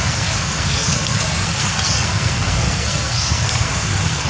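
Outdoor ambience: a steady low rumble, with a short high chirp rising in pitch that repeats about once a second.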